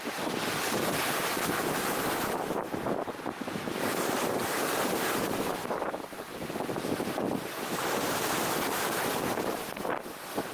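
Lake Superior waves breaking on a rocky, pebbly shore, the surf swelling and easing every few seconds with short crackles through it, and wind buffeting the microphone.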